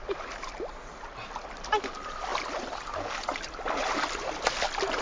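Footsteps wading through a shallow river, the water splashing and sloshing around the legs over the steady rush of the flowing stream. The splashing grows louder and more frequent from about halfway through.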